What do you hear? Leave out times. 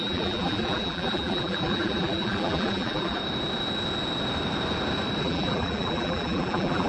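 A Kawasaki OH-1 and a Bell AH-1S Cobra helicopter flying past and away, their rotors and turboshaft engines giving a steady, high-pitched whine over a broad rushing noise.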